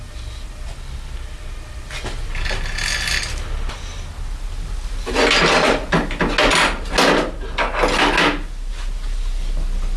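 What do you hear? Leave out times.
Tools being handled at a workbench.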